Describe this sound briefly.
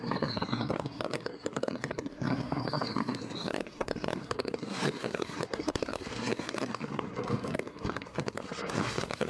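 Fireworks display: a dense, continuous barrage of bangs and crackling bursts.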